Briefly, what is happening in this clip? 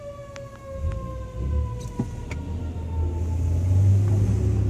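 Fire truck siren winding down.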